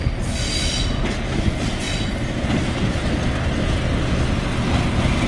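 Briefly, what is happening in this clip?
Slow-moving diesel train of a Class 37 locomotive with its English Electric V12 engine, hauling four Class 20 locomotives past the platform. A low engine rumble builds as the locomotives draw past.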